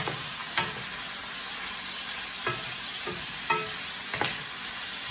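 Sliced bitter melon (ampalaya) sizzling with a steady hiss in a nonstick frying pan as a wooden spatula stirs it, knocking against the pan six times.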